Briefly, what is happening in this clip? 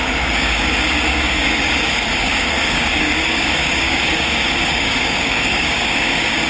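Light aircraft's air-cooled engine and propeller droning steadily in cruise flight, with wind rushing over an outside-mounted microphone.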